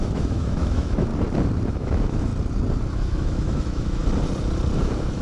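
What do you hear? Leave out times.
Dirt bike engine running steadily under way on a dirt trail, heard from the rider's own bike, its note wavering a little with the throttle, mixed with rumbling road and wind noise on the microphone.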